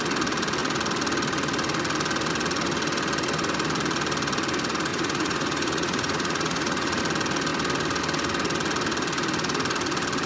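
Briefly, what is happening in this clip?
Film projector running steadily, a continuous mechanical whir that does not change.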